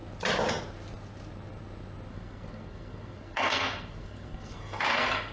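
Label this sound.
metal hardware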